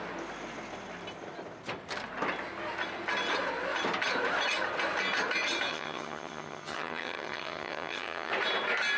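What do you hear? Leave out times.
Truck-mounted borewell drilling rig running.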